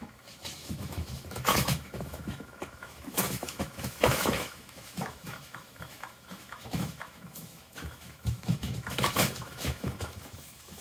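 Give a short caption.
Kittens scampering and pouncing, their paws patting and scuffing on a crinkly plastic tarp and carpet in irregular flurries of soft taps and rustles.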